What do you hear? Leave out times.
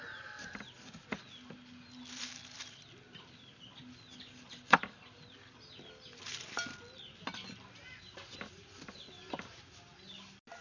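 A pestle pounding garlic and chilies in a wooden mortar: a few irregular strikes.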